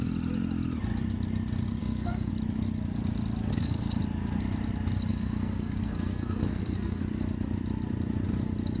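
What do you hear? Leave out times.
Motorcycle engine idling steadily, with voices in the background.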